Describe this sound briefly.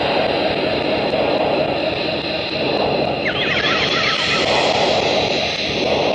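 Steady outdoor background noise, like distant traffic or a plane passing far off, with a few clusters of short high chirps.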